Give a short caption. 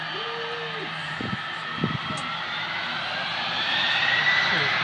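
Distant jet engines of a cargo airliner running at takeoff power.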